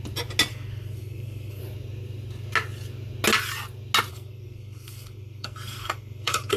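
Spoon clinking and scraping against a bowl as thick minced paste is scooped out: about six sharp, irregular clinks.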